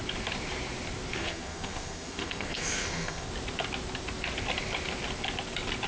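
Computer keyboard keys being typed: irregular strings of keystroke clicks as a command is entered in the Windows command prompt.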